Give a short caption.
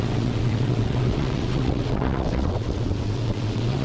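Bass boat's outboard motor running under way, with wind buffeting the microphone and water rushing past the hull.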